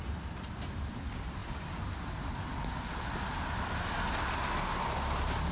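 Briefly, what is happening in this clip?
A car passing on a rain-wet street.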